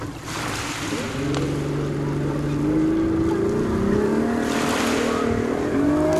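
Outboard motor of a small motorboat revving up as it pulls away towing an inflatable tube ride, its pitch climbing in steps. Small waves wash on the pebble shore twice.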